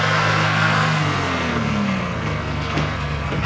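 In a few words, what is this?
diesel locomotive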